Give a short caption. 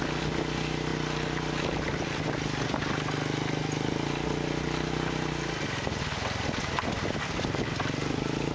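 Motorcycle engine of a remork-moto (motorcycle-drawn passenger carriage) running steadily while riding, with wind and road noise.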